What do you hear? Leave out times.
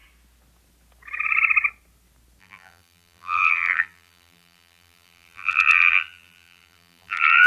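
Squirrel chattering.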